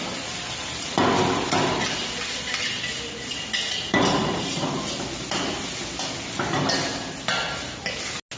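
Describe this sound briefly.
Metal spatula clattering and scraping against a wok in quick, irregular strokes while vegetables are stir-fried, over a steady frying sizzle.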